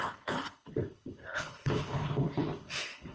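Ping-pong ball bouncing off a paddle and a wooden table, sharp taps about three a second that stop after about a second. Softer, duller knocks and shuffling follow.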